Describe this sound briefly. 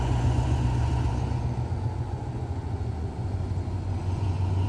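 Diesel locomotive engine running with a steady low drone as it hauls passenger coaches slowly out.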